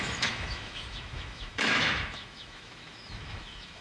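A door slams about two seconds in and the bang dies away over half a second, following the fading tail of a louder crash at the start. Birds chirp faintly throughout.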